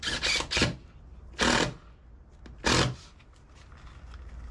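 Three short, loud rasping bursts about a second apart from the vinyl wrap being worked onto a boat hull by hand, over low background noise.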